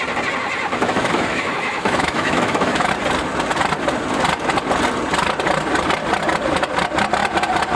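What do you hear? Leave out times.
A heavy diesel truck engine running hard and revving.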